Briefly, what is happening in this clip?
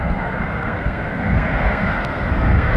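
Airbus A321 jet engines during the landing rollout on a wet runway.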